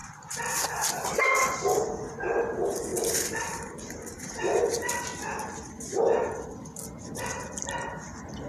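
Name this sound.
dog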